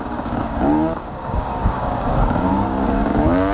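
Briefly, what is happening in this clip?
Dirt bike engine under way, revving up and down over and over as the rider accelerates and eases off.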